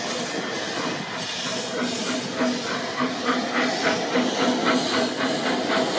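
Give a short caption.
Narrow-gauge steam locomotive pulling a train away, its exhaust chuffs quickening as it gathers speed over a steady hiss of steam, with the carriages rolling along the rails.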